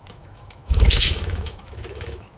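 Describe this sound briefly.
Budgerigars giving short chirps and squawks among scattered small clicks.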